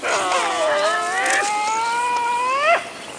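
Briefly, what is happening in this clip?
Tasmanian devil calling.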